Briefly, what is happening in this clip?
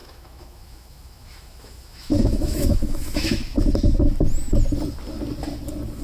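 Handling noise from a handheld camera: a few faint clicks.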